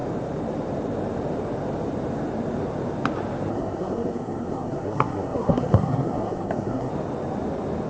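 Badminton rackets striking a shuttlecock during a rally: about half a dozen sharp hits, one to two seconds apart, starting about three seconds in, over the steady hum of an arena crowd.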